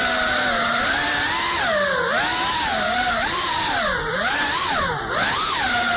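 Small FPV drone's motors and propellers whining. The pitch holds steady, then dips and climbs back several times as the throttle is eased off and opened again, most deeply about four and five seconds in.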